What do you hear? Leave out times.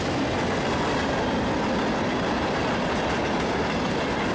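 Freight cars of a long mixed freight train rolling past close by: a steady, loud rumble and clatter of steel wheels on the rails and over the rail joints.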